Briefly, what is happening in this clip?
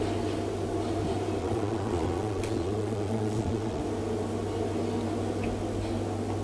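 1991 KONE hydraulic elevator car travelling down between floors, a steady low hum under a rushing running noise.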